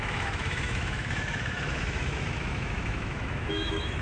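Busy street traffic close by: motorcycle and other vehicle engines running and idling, a steady low rumble. A short faint tone sounds near the end.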